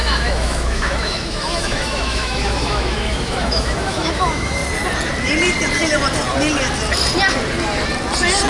Short stroll through the touristic centre of Brugge.
Zoom H2 with Sound Professionals SP-TFB-2 binaural microphones.